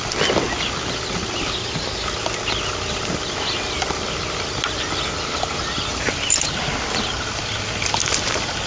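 Tennessee Walking Horse walking on soft arena dirt: faint, muffled hoof falls and tack sounds, with a single sharp click about five seconds in and a few smaller clicks later on.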